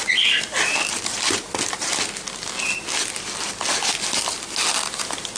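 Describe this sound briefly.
Gift-wrapping paper crinkling and rustling in irregular bursts as a cat paws and noses into wrapped presents.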